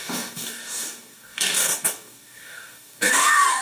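Breathy, stifled laughter in short gasps, then a louder voiced laugh near the end.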